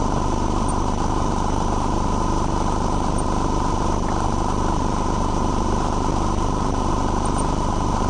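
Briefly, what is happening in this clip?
Steady machine drone with a constant whine, unchanging throughout.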